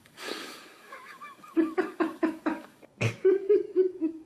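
A person laughing in quick, evenly spaced bursts, about five a second, then laughing again more softly just after. A short hissing noise comes shortly before the laughter.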